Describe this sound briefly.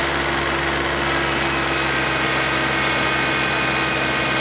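Kioti CS2210 compact tractor's three-cylinder diesel engine running steadily under load, driving a 48-inch snowblower that is throwing snow, with a whine that comes and goes over the engine note.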